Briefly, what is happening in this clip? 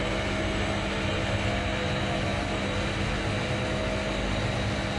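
Steady whirring hum of a 1960s Scalecraft model boat's small motor running as the boat cruises.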